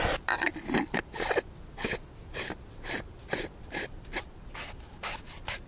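Pencil writing on a small paper notepad: short, irregular scratchy strokes, a few a second, as a name is signed in a summit register.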